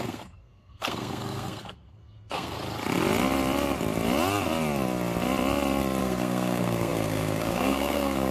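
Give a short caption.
Semto ST-NF2 7cc two-cylinder four-stroke nitro model engine running.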